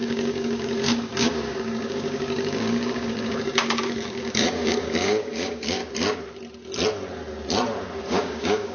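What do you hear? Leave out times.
Honda CB400Four's air-cooled inline-four engine running through a Yoshimura four-into-one collector with the silencer insert removed, so it is effectively straight-piped. It idles steadily.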